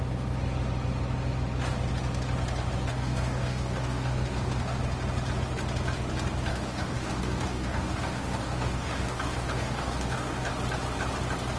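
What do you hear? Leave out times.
Yanmar combine harvester's diesel engine running steadily at an even speed, a constant low hum with mechanical clatter on top.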